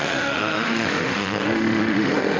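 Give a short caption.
Several MX1 motocross bikes racing close together, their engines revving hard and dropping off again and again as the riders accelerate, jump and shift.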